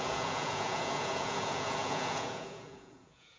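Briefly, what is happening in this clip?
Hand-held hair dryer running steadily at full blow, its air pushed down through a 50 mm plastic drain-pipe frame into a pair of shoes to dry them.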